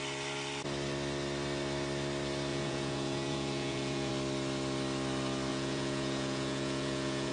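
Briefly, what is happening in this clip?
Small four-stroke petrol engine of a power sprayer running steadily at constant speed, driving the piston pump.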